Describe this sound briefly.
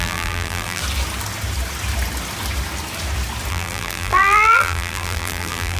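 Water trickling steadily into a fish pond over a low hum.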